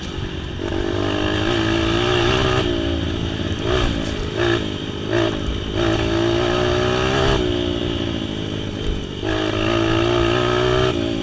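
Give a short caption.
An off-road vehicle's engine running and revving up and down with the throttle throughout, with a few sharp clattering knocks.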